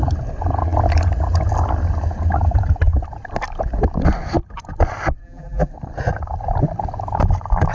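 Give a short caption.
Underwater noise picked up by an action camera in its waterproof housing while snorkelling.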